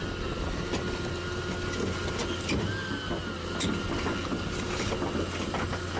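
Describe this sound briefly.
Volvo crawler excavator's diesel engine running steadily under load as the machine drives up ramps onto a lowboy trailer.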